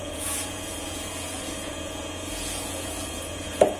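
Water poured from a jug into a flower pot over a steady machine hum, with a short rush of water about half a second in and one sharp knock near the end.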